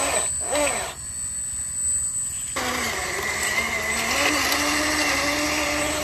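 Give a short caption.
Small electric motors of radio-controlled model construction vehicles whining steadily.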